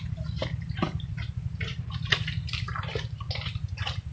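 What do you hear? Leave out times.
Wet mud squelching and sucking as hands dig through it and boots shift in it: a quick, irregular run of small wet clicks and squishes over a steady low rumble.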